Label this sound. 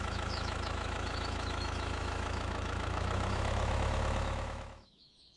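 engine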